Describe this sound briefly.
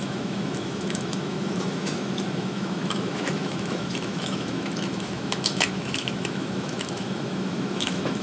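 Sauce-soaked boiled crawfish being cracked, peeled and eaten by hand, close to the microphone: scattered wet squishes, small shell cracks and clicks.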